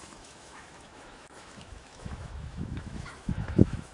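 Footsteps on a wet stone path, faint at first and growing louder from about two seconds in, with one sharp step just before the end.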